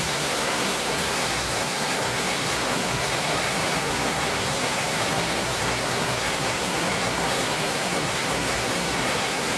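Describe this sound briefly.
Maize grits milling machine running steadily while it grinds corn: an even, continuous noise with a faint low motor hum underneath.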